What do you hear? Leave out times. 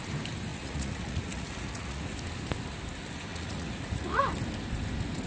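Steady rain falling.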